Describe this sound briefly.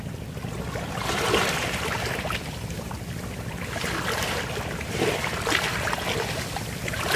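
Small waves washing up on a coral-sand beach.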